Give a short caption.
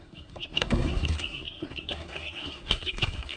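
Young Wyandotte chicks peeping continuously, a dense chorus of short, high cheeps. A few knocks stand out above it.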